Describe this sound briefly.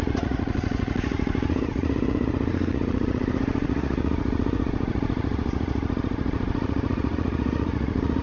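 Suzuki V-Strom motorcycle engine running steadily at low speed as the bike rolls off, heard close up from the handlebars.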